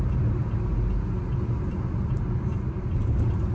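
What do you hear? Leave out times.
Car driving on a highway, heard from inside the cabin: a steady low rumble of road and engine noise.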